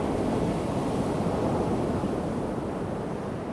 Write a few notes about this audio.
At the beach, Sound of the waves, birds sound, Zoom H2n MS+XY